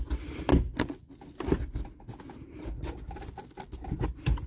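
Interior trim of a pickup's cab being pulled down by hand: rustling handling noise with scattered knocks, the loudest a sharp knock about half a second in.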